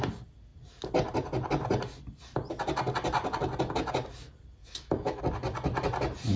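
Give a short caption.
A metal coin-style scratcher tool scraping the coating off a paper scratch-off lottery ticket in quick rasping strokes. It comes in four spells with brief pauses between them, as row after row of numbers is uncovered.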